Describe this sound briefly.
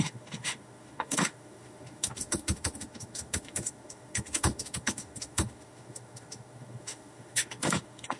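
Computer keyboard typing in irregular short runs of clicks.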